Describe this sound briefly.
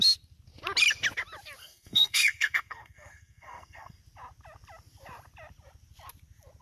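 Grey francolin (teetar) calling.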